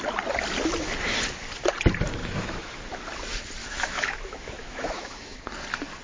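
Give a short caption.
Paddling a small wooden boat: irregular swishing and splashing of the paddle in the water, with a few sharp knocks.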